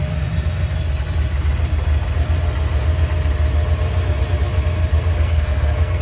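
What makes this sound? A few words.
car engine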